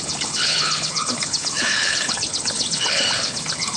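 Puppies lapping liquid from a shallow metal bowl: a quick run of wet, slurping licks, several a second. A short high chirp comes back about once a second behind it.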